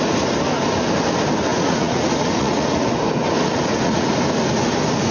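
Hot-air balloon's propane burners firing in one long blast, a loud, steady roar that comes on suddenly at the start, heating the envelope as the balloon lifts off.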